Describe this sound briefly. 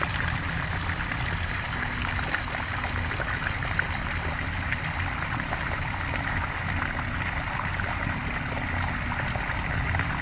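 Steady outdoor ambience: an even, continuous rushing noise with a constant high hiss and a low rumble, without distinct events.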